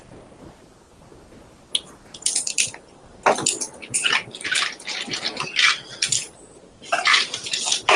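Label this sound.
handling noise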